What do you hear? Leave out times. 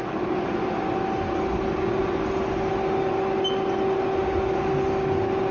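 Steady hum of a Haas CNC lathe.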